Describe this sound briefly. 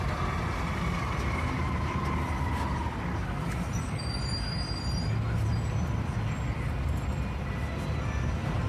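City bus moving, heard from inside the cabin: a steady low engine and road rumble.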